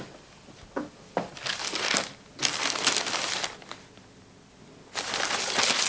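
Crinkling and rustling, like paper or plastic being handled, in several bursts: short ones early, then longer stretches, the longest near the end, after a sharp click at the very start.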